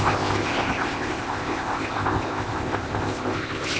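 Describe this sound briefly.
Steady running noise of a moving vehicle heard from inside, with wind rushing past the open window and scattered light clicks and rattles.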